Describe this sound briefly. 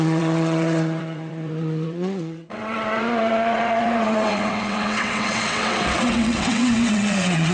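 Hyundai i20 rally car's turbocharged four-cylinder engine revving hard through the gears on a stage. The pitch climbs in each gear and drops at each quick upshift.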